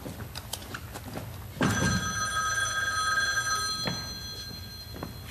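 A telephone ringing: one ring starts about one and a half seconds in and lasts about two seconds. Light knocks and footsteps on a stage floor sound around it.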